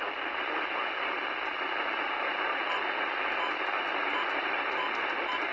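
Weather radio speaker giving out a steady hiss of static.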